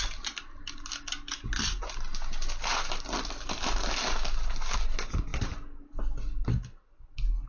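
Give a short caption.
Cellophane wrapper and a foil trading-card pack crinkling and tearing as they are opened by hand, in irregular bursts with short pauses.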